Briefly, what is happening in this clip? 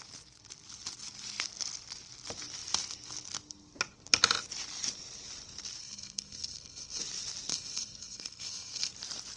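Thin clear plastic toy bag crinkling and rustling as hands handle and unwrap it.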